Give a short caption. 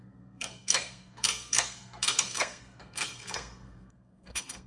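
Hand-pumped hydraulic shop press working slowly.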